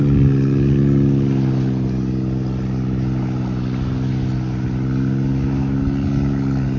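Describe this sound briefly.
A motor engine running steadily with a low hum, its pitch wavering slightly now and then.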